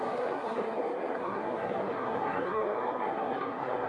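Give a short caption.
F-35 Lightning II fighter jet flying overhead, its single F135 turbofan giving a steady jet noise.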